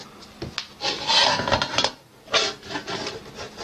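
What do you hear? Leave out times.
A black metal baking tray being fitted upside down over another tray as a lid: scattered clicks and rubbing scrapes of metal on metal.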